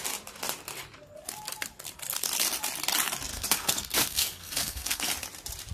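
Clear plastic packaging bag crinkling and rustling in irregular crackles as a boxed camera is handled and slid out of it.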